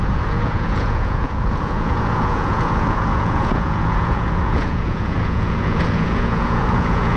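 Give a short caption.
Motorcycle running along a road at steady speed, its engine note mixed with wind and tyre noise.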